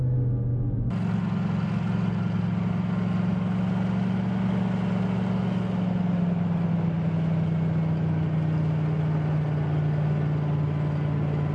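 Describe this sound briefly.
International Harvester 915 combine's 345 cubic-inch International V8 running steadily as the combine drives along, with a steady deep engine hum.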